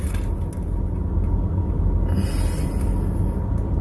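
Steady low rumble of a car idling, heard from inside the cabin, with a short hiss lasting about a second starting a little past the middle.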